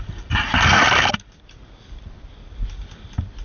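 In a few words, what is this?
foliage rustling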